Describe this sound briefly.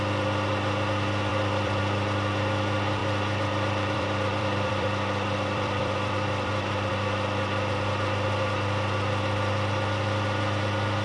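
Vehicle engine driving through a road tunnel.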